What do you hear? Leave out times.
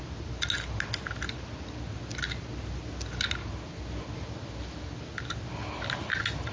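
Handling noise from a small die-cast toy van and the phone filming it on a fabric couch. Scattered light clicks come first.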